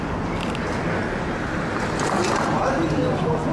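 City street ambience: a steady hum of traffic with voices of passers-by, and a brief louder burst of noise a little over one and a half seconds in.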